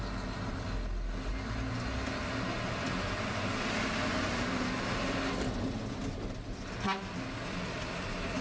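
Diesel engine of a Hino four-wheel-drive coach running as the coach pulls away and gathers speed, heard from inside the cab. The engine note rises through the middle and then drops, as at a gear change. A brief toot comes about seven seconds in.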